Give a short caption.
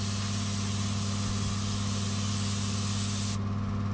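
Air spray gun hissing as clear coat is sprayed onto a car bumper, in several long passes with breaks between them.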